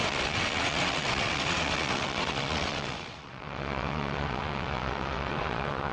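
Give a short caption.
Twin jet engines of a Boeing 767-330(ER) heard close up as it lands.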